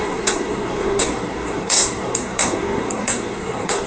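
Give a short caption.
Homemade sand slime pressed and poked by fingertips, giving about a dozen sharp, irregular clicking pops.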